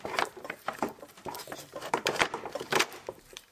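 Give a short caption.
Small clicks, taps and rattles of the wooden legs and metal fittings of a Berlebach wooden tripod being handled and taken apart, irregular throughout.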